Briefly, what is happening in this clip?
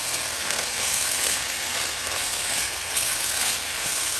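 Rice and vegetables frying in a nonstick skillet, a steady sizzling hiss, while a wooden spoon stirs through it with soft scraping strokes now and then.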